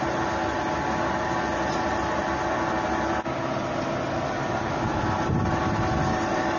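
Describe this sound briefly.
CNC lathe turning a metal mould blank under flood coolant: a steady machine whine from the spindle and cut over a constant spray hiss.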